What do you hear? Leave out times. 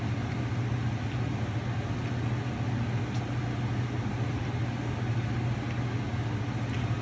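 A steady low hum with no change in level.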